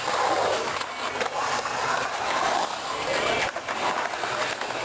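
Skateboard wheels rolling on the concrete bowl, a rushing noise that swells and fades as the rider carves through the transitions, with a few sharp clicks.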